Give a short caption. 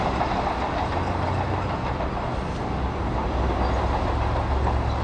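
Shantui DH crawler bulldozer's diesel engine running steadily under load as it pushes sandy soil with its blade, with the clatter of its steel tracks.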